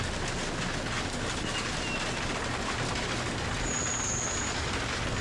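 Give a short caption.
Steady rain falling as an even hiss, with a low rumble underneath.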